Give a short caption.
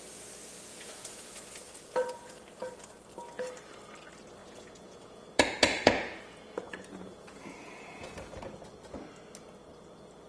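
Metal spoon scraping and knocking against pots while the sautéed vegetable-and-flour roux is transferred into the pot of beans, over a faint sizzle.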